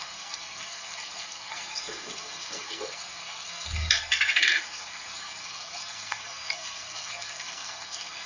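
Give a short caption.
Vegetables and spices sizzling steadily in oil in a stainless steel pot, with a wooden spoon stirring and knocking against the pot.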